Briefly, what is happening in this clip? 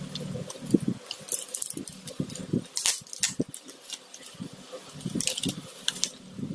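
Unpacking handling noise: plastic wrapping crinkling and rustling in intermittent bursts, with light clicks and knocks from MDF coasters and bagged paint bottles being handled.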